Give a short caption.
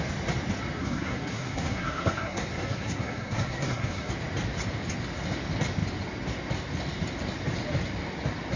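Container freight wagons rolling past close by: a steady rumble of steel wheels on rail with a run of clicks and knocks from the wheels over rail joints.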